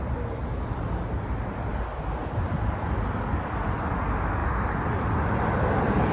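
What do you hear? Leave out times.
Road traffic: low hum of slow, queued cars idling and creeping along.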